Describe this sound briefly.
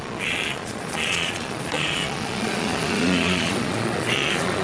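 Heavy fish knife chopping a tuna on a wooden block.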